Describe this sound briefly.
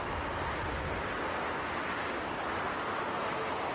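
Boeing 787-9 airliner's jet engines giving a steady rushing noise as it touches down and rolls out along the runway.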